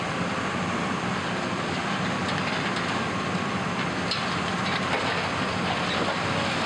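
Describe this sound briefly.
Cat 324E excavator running steadily under load, its diesel engine and hydraulics working while the sorting grapple tears into a building's walls, with the cracking and crashing of breaking masonry and timber. Four or five sharp cracks stand out over the steady machine noise.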